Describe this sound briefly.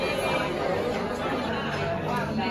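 Background chatter of restaurant diners: many overlapping voices blurring together at a steady level, with no single voice standing out.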